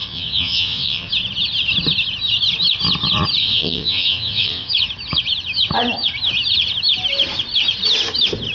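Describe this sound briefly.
A brood of day-old meat chicks peeping nonstop, many high, short peeps overlapping into a continuous chorus, with a few brief thumps and rustles.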